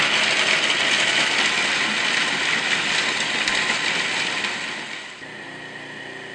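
Food processor grinding toasted blanched almonds with sugar: a loud whirring clatter of nuts against the bowl. About five seconds in it turns quieter and steadier as the almonds are ground to a fine meal.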